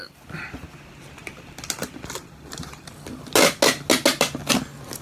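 Packing tape pulled off its roll in a quick run of about six loud, sharp rips lasting a little over a second, then one more rip, as a small cardboard box is taped shut. Soft handling rustles come before the rips.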